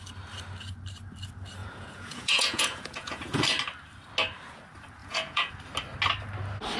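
Metal clinks and taps of a large open-end wrench against a bolt and nut on the steel frame of a folding engine hoist, as the wrench is fitted over the nut. The clicks are scattered and irregular, starting about two and a half seconds in.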